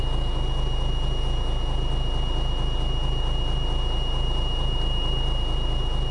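Cummins 855 inline-six diesel of an M923 5-ton truck idling steadily just after a cold start, heard from inside the cab. A steady high-pitched tone sounds over the engine throughout.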